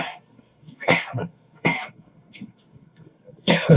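A man coughing repeatedly after a large hit of e-cigarette vapour: several short, harsh coughs about a second apart, the loudest pair near the end.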